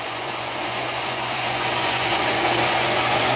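Large pulse motor running, its drum rotor spinning on full ceramic bearings: a steady low hum under a whirring that grows gradually louder as the low-torque rotor picks up speed.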